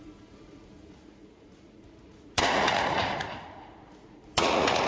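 Two shots from a Taurus .38 Special revolver, about two seconds apart, the first about two and a half seconds in and the second near the end. Each shot rings on with a long echo off the concrete of the indoor range.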